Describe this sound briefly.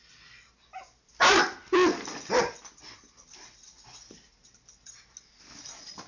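A mastiff and a dachshund playing: scattered short barks and yips.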